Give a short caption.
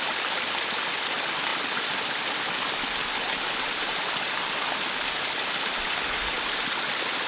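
A thin stream of water pouring from the bank into the pond, a steady trickling splash.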